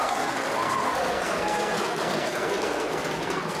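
A crowd of children and adults applauding: steady, dense clapping.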